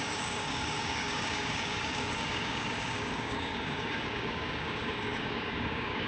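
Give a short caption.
Clausing 5914 variable-speed metal lathe running, its 2 HP three-phase drive giving a steady mechanical hum.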